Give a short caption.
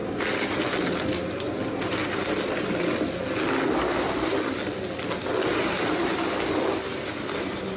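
Upright vacuum cleaner running steadily on carpet, with irregular rattling and crackling as small debris is sucked up through the cleaner head.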